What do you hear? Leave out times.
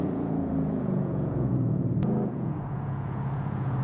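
2016 Ford Mustang GT's 5.0 V8 on a cat-back exhaust with stock headers, running past and pulling away, its exhaust note falling steadily in pitch.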